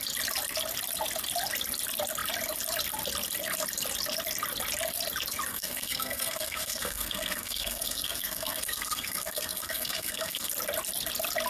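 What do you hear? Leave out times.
Aquarium water trickling and bubbling steadily, with a constant patter of small drips and bubble pops.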